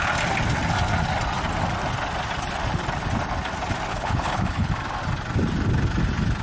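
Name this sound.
tractor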